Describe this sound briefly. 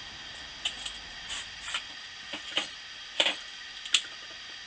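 A run of sharp clicks and light clinks.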